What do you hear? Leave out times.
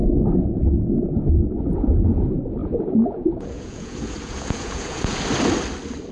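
Seawater sloshing and gurgling around the camera with wind buffeting the microphone.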